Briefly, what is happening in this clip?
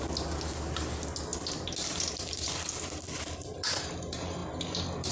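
Snow sausages frying in a little oil in a wok, the oil sizzling with a dense steady crackle.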